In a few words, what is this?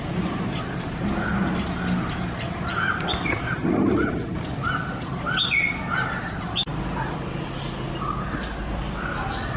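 bird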